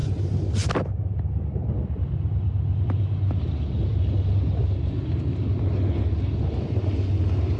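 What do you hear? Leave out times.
Approaching diesel freight train on the BNSF line.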